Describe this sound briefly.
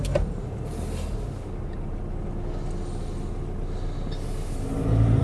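Car driving along a road.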